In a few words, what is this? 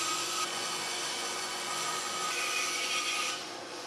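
bandsaw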